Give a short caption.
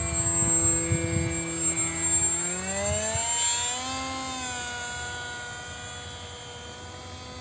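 Electric RC model jet in flight: a 2217 2200kV brushless motor spinning a 6×5.3-inch pusher propeller makes a steady whine with several overtones. Its pitch rises and falls with throttle changes.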